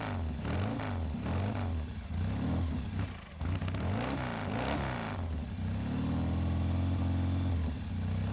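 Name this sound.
motorcycle engine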